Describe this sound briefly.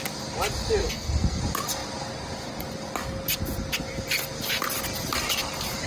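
Pickleball doubles rally: paddles striking a plastic pickleball in sharp, irregular pops, with players' short calls and voices between shots.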